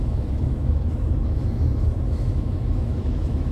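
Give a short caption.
Steady low rumble of a pickup truck's engine and road noise, heard from inside the cab while driving along a street.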